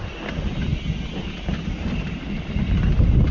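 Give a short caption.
Wind buffeting a helmet- or bike-mounted camera's microphone while a mountain bike rides down a dirt trail, with a steady rattle and knocking from the bike over the rough ground.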